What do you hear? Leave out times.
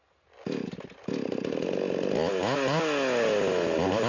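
Two-stroke petrol chainsaw being pull-started: a few short bursts with silence between.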